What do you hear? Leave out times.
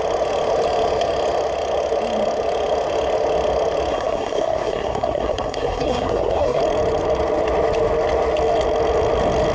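Wind rushing over the microphone of a handlebar-mounted camera on a moving road bike, a steady loud noise with tyre rumble underneath.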